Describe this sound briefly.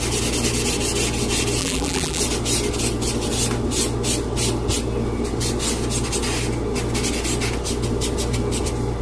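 A drawing tool rubbing and scratching charcoal into paper in many short, repeated shading strokes, over a faint steady low hum.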